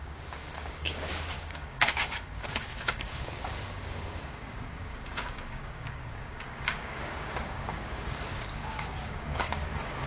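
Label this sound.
handling noise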